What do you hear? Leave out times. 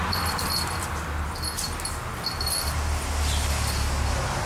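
A cocker spaniel and a pug puppy play-fighting.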